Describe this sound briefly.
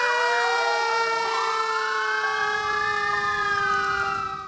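Several emergency vehicle sirens sounding together: one with a rapid warble, one with a long slowly falling wail, and another rising and falling more slowly.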